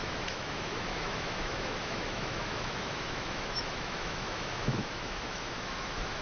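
Steady rush of a mountain stream flowing close by, with a few soft low knocks near the end.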